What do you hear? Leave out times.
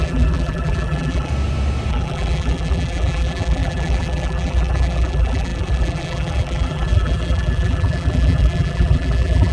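Steady, loud low engine rumble that does not change, with faint steady higher tones above it.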